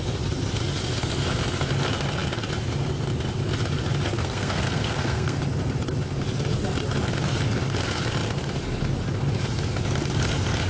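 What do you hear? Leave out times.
Blocks of tofu sizzling as they pan-fry in oil in a nonstick frying pan.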